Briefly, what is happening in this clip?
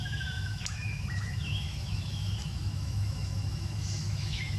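Small birds chirping, with short rising calls scattered throughout, over a steady low rumble and a faint thin high tone.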